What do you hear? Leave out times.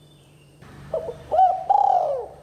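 Spotted dove cooing.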